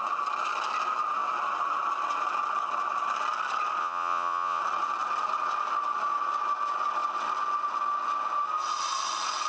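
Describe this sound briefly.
Class 08 diesel shunter engine sound played through the small on-board speaker of an OO gauge model locomotive's DCC sound decoder as the model runs along the track: a steady, slightly wavering drone with no deep bass.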